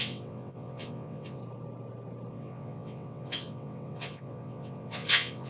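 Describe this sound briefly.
Plastic eyeshadow palettes being handled and set down on a stone countertop: scattered sharp clicks and taps, a few close together.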